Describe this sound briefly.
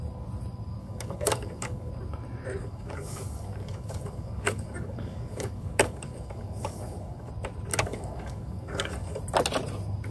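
Small, sharp plastic clicks and taps at uneven intervals as hands handle a fuse-tap wire and its crimp connector and work a blade fuse in a car's under-hood fuse box, over a low steady hum.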